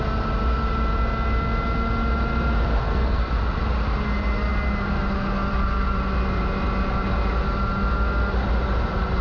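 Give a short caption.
A 125cc two-stroke shifter kart engine running on track, loud and continuous, its pitch drifting slowly up and down.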